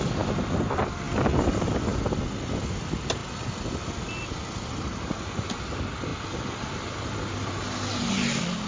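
Wind rush on the microphone and engine and road noise while riding a motor two-wheeler, a low rumble that slowly eases off. An oncoming motorcycle passes close by about eight and a half seconds in.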